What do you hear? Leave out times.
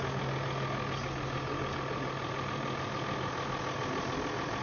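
Steady mechanical hum over a constant hiss.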